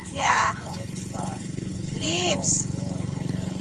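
A motorcycle engine idling steadily with an even, rapid pulse. A toddler makes two short high-pitched vocal sounds, about half a second in and again about two and a half seconds in.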